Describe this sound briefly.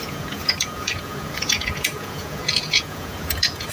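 Small hard plastic parts of a battery-powered toy train clicking and clattering as they are handled and pulled apart, with pieces and tiny screws set down on a hard table now and then. Scattered single clicks.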